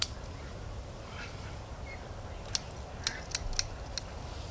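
A steady low rumble with a few sharp, short clicks, one just after the start and a quick cluster of about five in the second half.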